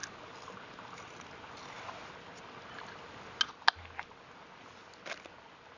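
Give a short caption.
Wood campfire crackling with scattered sharp clicks as cooking gear is handled.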